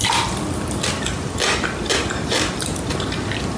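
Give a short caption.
Close-miked mukbang eating: chewing and biting through mouthfuls of biryani rice and pickled small cucumbers, with frequent sharp mouth clicks and smacks.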